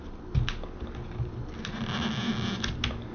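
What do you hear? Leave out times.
Handling noise from working a laptop battery free: light clicks, taps and scrapes of fingers on the battery pack and chassis.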